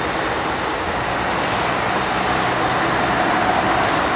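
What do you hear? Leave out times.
Heavy vehicle engines running steadily, with a broad rushing noise over them and three short hisses.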